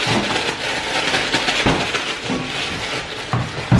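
Kitchen handling noise from baking gear being moved about: a steady rustle and clatter, with two sharp knocks, one about halfway through and a louder one near the end.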